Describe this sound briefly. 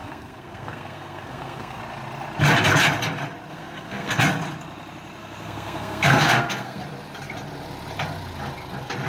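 New Holland tractor's diesel engine running steadily as its front-end loader bucket pushes into large rocks, with about ten short, loud bursts of scraping and knocking from the bucket against stone.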